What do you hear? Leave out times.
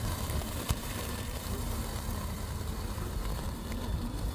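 Small handheld electric grass trimmer running as its spinning head cuts through grass and weeds.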